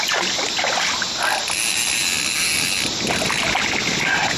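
Water splashing in short bursts as a hooked gar thrashes at the surface, the heaviest splashing about three to four seconds in.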